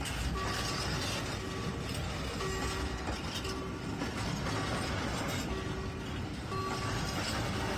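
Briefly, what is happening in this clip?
Empty container flat wagons rolling slowly over a level crossing: a steady wheel-on-rail rumble with irregular clacks as the wheels pass the rail joints.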